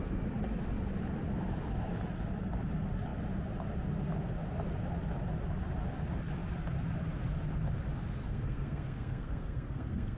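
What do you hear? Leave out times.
Town street ambience.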